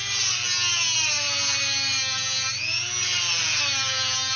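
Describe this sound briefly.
Dremel rotary tool with a cut-off wheel, running at high speed and cutting a slot through black acrylic sheet. Its whine dips in pitch and climbs back several times as the wheel is loaded in the cut and eased off.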